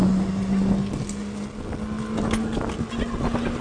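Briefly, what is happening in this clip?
An engine hums steadily.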